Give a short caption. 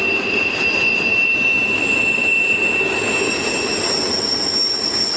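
Empty covered grain hopper cars of a freight train rolling past with a steady rumble of steel wheels on rail. High-pitched wheel squeal comes and goes in long, steady whistling tones as the wheel flanges grind through the curve.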